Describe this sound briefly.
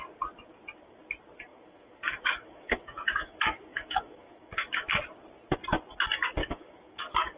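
Computer keyboard typing in quick irregular bursts of faint clicks, with short pauses between the bursts.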